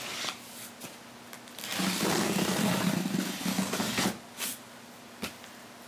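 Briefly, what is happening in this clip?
Cardboard shipping box wrapped in plastic film being cut and opened by hand: the plastic wrap crinkling and tearing, a small box cutter scraping along the taped seams, and the cardboard flaps being pulled back. It comes as scattered crackles and clicks.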